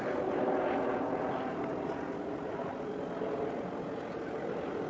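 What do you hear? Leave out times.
A steady engine drone made of several tones.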